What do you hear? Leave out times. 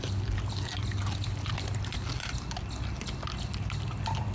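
German Shepherd gnawing and chewing a raw beef rib, with irregular sharp cracks of teeth on bone scattered among the wetter chewing.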